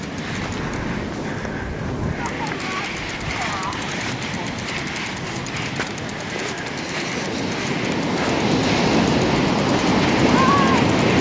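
Footsteps on loose black volcanic sand as a bicycle is walked across a beach, over a steady outdoor rush that grows louder in the second half.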